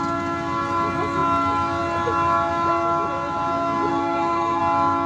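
GE C30-8W diesel locomotive's air horn sounding one long unbroken blast, a chord of several steady notes, over a low rumble.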